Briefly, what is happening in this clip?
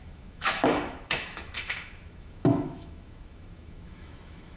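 Brass .30-30 cartridges being pushed one by one through the loading gate of a Winchester Model 94 lever-action rifle into its tube magazine: a series of sharp metallic clicks and clacks.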